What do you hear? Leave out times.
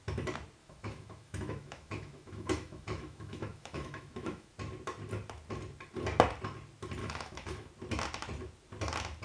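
Rapid, irregular clicking and knocking over a low rumble as a worn sneaker is ground and torn against a small wheel of a shoe-destroying rig.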